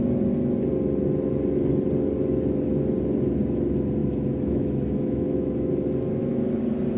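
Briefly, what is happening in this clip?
A car's engine running steadily, heard from inside the cabin, its pitch drifting slightly as it drives.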